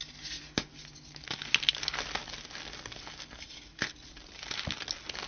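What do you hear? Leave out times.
Hands crushing and crumbling chunks of dyed gym chalk into loose powder: a continuous run of irregular dry crunches and crackles.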